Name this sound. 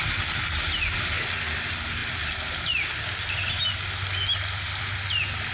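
fountain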